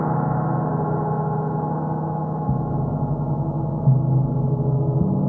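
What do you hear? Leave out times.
A 32-inch bubble drop gong played with a large soft mallet, ringing on without a break.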